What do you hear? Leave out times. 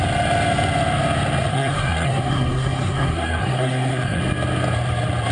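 Late model stock car's V8 racing engine running hard, heard from inside the cockpit, its pitch slowly rising and falling as the car laps the track.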